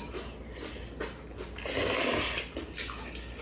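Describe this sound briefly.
Two people eating spicy stir-fried noodles with chopsticks: faint chewing and chopsticks clicking against bowls.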